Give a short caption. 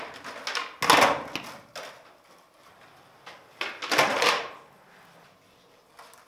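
Skateboards doing flatground tricks on a hard indoor floor: sharp tail or nose pops and loud clacks as boards and wheels land.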